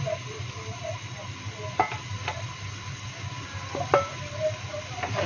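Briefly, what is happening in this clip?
Wooden spatula stirring and scraping diced chicken and vegetables in a wok, knocking against the pan at irregular intervals over a low sizzle, as a freshly added cornstarch slurry thickens the sauce.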